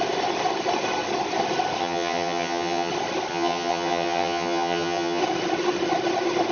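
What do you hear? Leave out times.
Horizontal band sawmill cutting lengthwise through a large timber block: a steady mechanical drone of several even tones over a continuous hiss of blade in wood.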